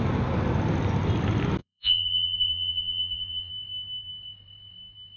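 An even hiss of outdoor street noise cuts off about one and a half seconds in. A single bright bell-like ding then rings out on one high note and fades slowly over about four seconds.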